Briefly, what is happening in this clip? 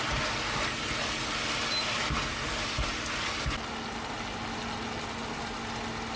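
Minced meat and diced tomato sizzling in a nonstick frying pan while a spatula stirs and scrapes it, with scattered clicks and knocks. The sizzle fades over the stretch.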